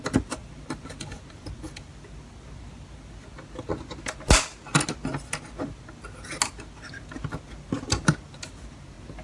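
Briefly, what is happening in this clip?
Wooden popsicle sticks clicking and tapping against each other and on a desk as they are handled and woven together. The taps are scattered.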